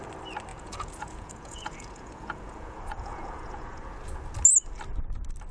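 Scattered sharp clicks of hawfinches cracking seeds at a wooden bird table, over a low rumble that gets louder about halfway through, with a few short high bird chirps.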